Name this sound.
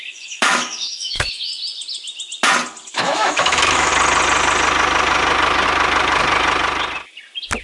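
tractor engine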